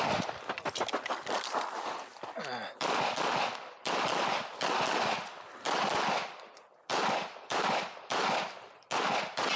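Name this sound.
pistol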